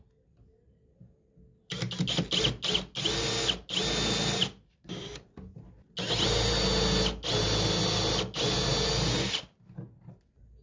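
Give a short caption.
Dong Cheng cordless drill running in several long bursts as it bores into plywood and a wooden block, with a run of short trigger blips between them.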